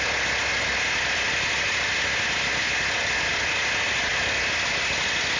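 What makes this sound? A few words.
impact wrench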